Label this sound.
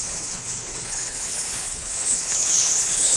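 RC car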